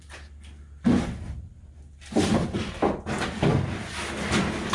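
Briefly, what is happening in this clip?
Irregular knocks, bumps and rustling scrapes as a folded pool is shoved up onto wooden garage rafters.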